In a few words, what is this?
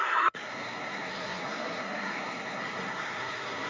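vacuum cleaner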